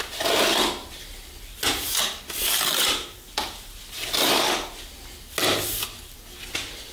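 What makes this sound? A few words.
plastering trowel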